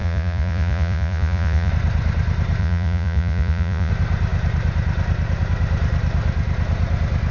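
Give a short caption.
A Suzuki cruiser motorcycle's V-twin engine idling steadily on a 20-degree day, running smoothly in the cold.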